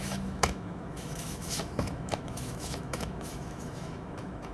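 Large tarot cards being slid and flipped one by one from hand to hand, with soft papery swishes and a few sharp card snaps, the loudest about half a second and two seconds in.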